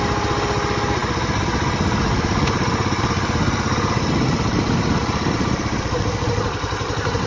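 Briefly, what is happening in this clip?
Steady riding noise of a mountain bike picked up on the action camera's microphone, a dense rumble of rolling tyres and air.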